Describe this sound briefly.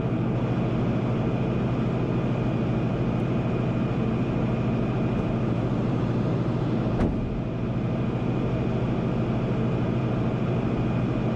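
Freightliner rollback tow truck's diesel engine running steadily.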